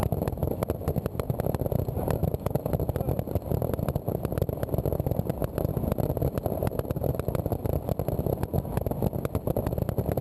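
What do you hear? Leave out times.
Fireworks finale.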